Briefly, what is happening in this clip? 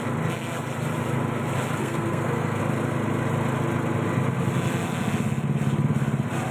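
A 6.5 hp engine drives a grass chopper machine, running steadily and loudly while long grass stalks are fed into its hopper and chopped.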